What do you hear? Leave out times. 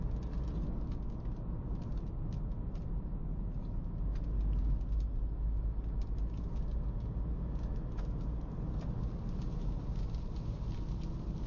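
Toyota Fortuner's 3.0-litre D4D four-cylinder turbodiesel running while driving, with steady low rumble and road noise and scattered small ticks throughout.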